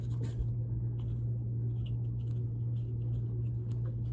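Soft rubbing, light scratching and small plastic clicks of a disinfecting wipe being worked over a plastic GPS monitor, over a steady low hum.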